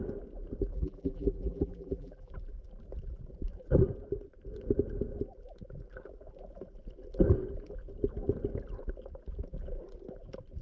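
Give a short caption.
Muffled underwater sound picked up by a camera in its waterproof housing: water sloshing and gurgling against it.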